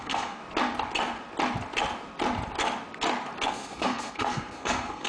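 Hand winch on the tower leg being cranked to hoist a 3.0 m microwave dish, clacking in a steady rhythm of about two to three sharp knocks a second.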